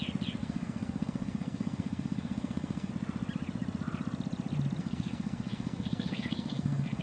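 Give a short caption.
Background birdsong: small birds chirping in quick runs of short high notes over a steady low rumble.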